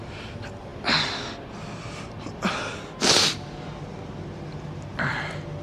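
A person breathing out hard through the nose and mouth in four short, sharp breaths.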